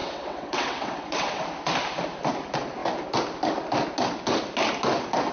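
Footsteps on a hard, polished hallway floor, getting louder and quicker, from under two steps a second to about three.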